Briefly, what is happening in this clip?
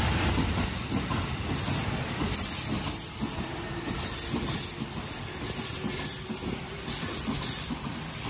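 JR East E233-5000 series electric train pulling out and accelerating past.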